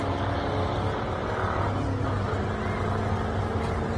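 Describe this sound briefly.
A 1927 Ford roadster hot rod and a vintage coupe hot rod wait at the drag strip start line.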